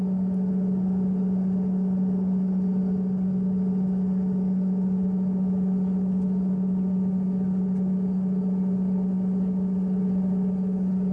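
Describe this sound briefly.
Steady cabin drone inside a taxiing Bombardier CRJ-200, its two rear-mounted CF34 turbofans at low power, with a strong unbroken low hum.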